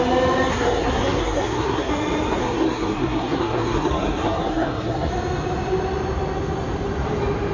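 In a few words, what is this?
subway train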